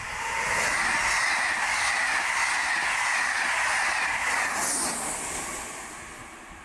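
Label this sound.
train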